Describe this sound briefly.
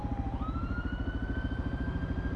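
Siren wailing in slow sweeps.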